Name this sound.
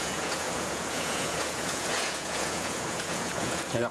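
noise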